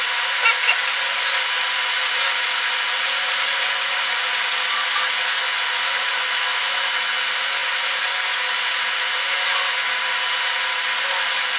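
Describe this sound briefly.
Small 3D-printed robotic cooking arm moving under motor power.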